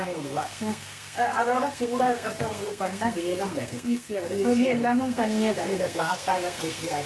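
A masher pressing and scraping cooked brinjal in a pan on the stove, over the sizzle of the frying oil. A wavering pitched sound rises and falls repeatedly over a steady hiss.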